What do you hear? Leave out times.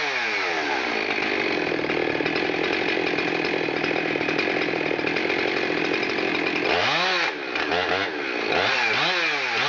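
Husqvarna 372 XPW two-stroke chainsaw running at high speed and cutting a log.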